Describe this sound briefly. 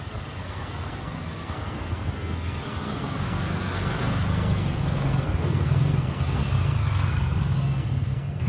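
Diesel engine of a jeepney running close by, with a low rumble over general street traffic.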